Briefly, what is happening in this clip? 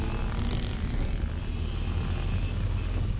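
BMW motorcycle engine running under the rider.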